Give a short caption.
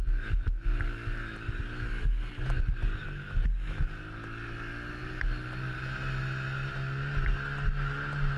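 Honda TRX90 mini quad's single-cylinder four-stroke engine racing, its pitch rising and falling with the throttle through the corners and holding steady on the straights, with frequent knocks and thuds from the rough track and wind buffeting the helmet camera.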